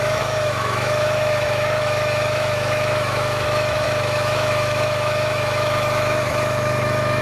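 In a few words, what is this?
small engine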